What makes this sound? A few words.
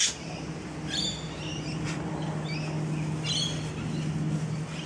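puppy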